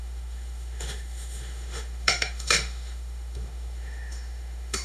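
A sharp kitchen knife slicing through a melon, its blade clicking against a ceramic plate a few times, with two close together about two and a half seconds in. A steady low hum runs underneath.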